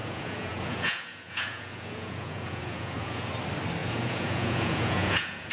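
Sharp metal clacks from the rod panels and gate of a stainless steel collapsible dog kennel being handled and swung shut, twice about half a second in and again several times near the end, over a steady background hum.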